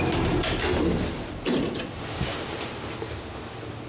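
Thyssen traction elevator's doors opening at a landing: a quick run of mechanical clicks and knocks from the door and latch in the first two seconds, the loudest about a second in and a last knock a little later.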